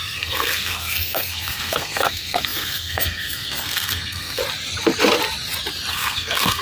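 Paintbrush dabbing and stroking liquid wood finish into a carved wooden sculpture, giving short, irregular scratchy brush sounds.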